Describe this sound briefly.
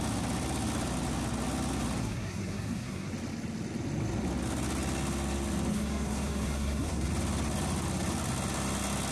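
Boat engine running at low speed, with a wash of water and wind noise.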